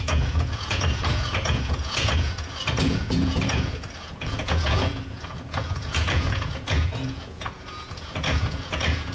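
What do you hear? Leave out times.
Hydraulic floor jack being pumped by hand.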